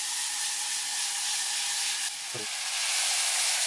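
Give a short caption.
Liquid nitrogen boiling with a steady hiss around a plastic container of alcohol being frozen in it.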